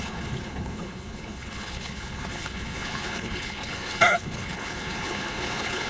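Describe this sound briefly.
Steady sea ambience of lapping water and wind hiss.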